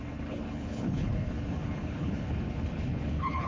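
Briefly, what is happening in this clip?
Diesel engine of a FAW heavy tractor unit running steadily as it pulls a loaded lowbed trailer down a ferry's steel loading ramp.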